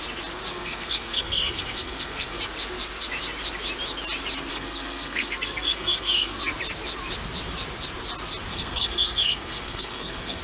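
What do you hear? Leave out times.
An insect trilling in rapid, even pulses throughout.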